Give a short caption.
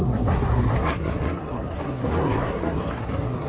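Jet ski engine running at speed over water, with wind buffeting the microphone and spray rushing.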